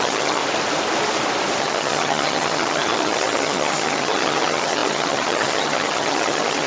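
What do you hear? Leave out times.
Shallow stream running over rocks and small cascades, a steady rushing and babbling of water.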